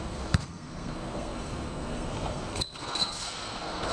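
A basketball bounced once on a hard gym court about half a second in, over a steady indoor-gym background. A short high squeak comes near three seconds in.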